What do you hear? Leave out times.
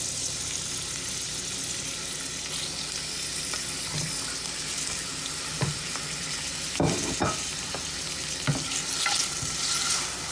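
Vegetables sizzling in oil in a stainless-steel skillet, a steady hiss, with a spatula stirring and now and then knocking and scraping against the pan.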